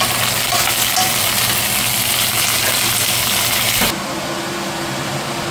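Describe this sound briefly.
Sauce-glazed pork back ribs sizzling as they fry in a nonstick frying pan.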